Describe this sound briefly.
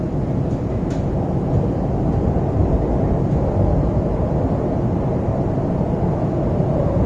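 Cabin running noise of a Class 345 electric multiple-unit train travelling along the line: a steady low rumble with an occasional faint click.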